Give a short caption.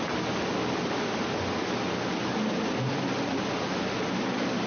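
Steady background hiss from the recording microphone, with a few faint low sounds.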